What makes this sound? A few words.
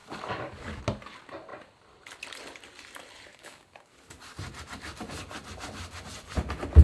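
rubbing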